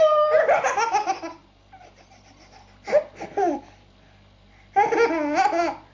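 A baby laughing hysterically in three bursts. The first is a long squealing laugh at the start, the second is shorter, about three seconds in, and the third comes near the end.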